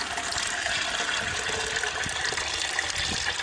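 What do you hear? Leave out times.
Water rushing in a steady gush.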